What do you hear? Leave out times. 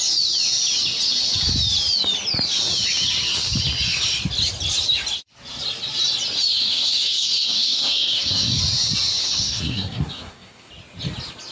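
A flock of zebra finches chattering: many short, high, falling chirp calls overlapping.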